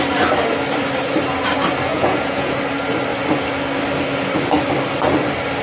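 Bondas deep-frying in hot oil in a metal kadai, a steady sizzle, while a slotted metal ladle turns them, clinking sharply against the pan a few times, mostly near the end.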